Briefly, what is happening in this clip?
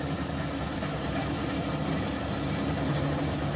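Steady diesel engine noise from a tractor and a paddy combine harvester at work.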